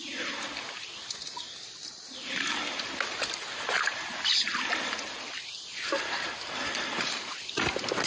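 A landed Chinook salmon thrashing in a landing net in shallow river water while the net is handled: irregular splashes and sloshing, more frequent and louder toward the end as the fish is lifted from the water.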